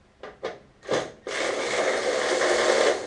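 Hand ratchet working a fastener on a VW air-cooled engine: a few separate clicks, then a steady run of fast ratcheting for nearly two seconds, and one more short burst at the end.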